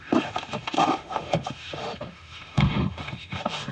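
Clicks, rattles and knocks of an ARB twin air compressor unit being handled and set into place under a vehicle seat. There is a sharp knock shortly in and a heavier low thump near three seconds in.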